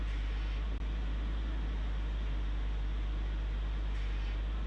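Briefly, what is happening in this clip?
Jeep Cherokee XJ engine running while its new full hydraulic steering is cycled back and forth to bleed air from the system. It makes a steady low hum and hiss.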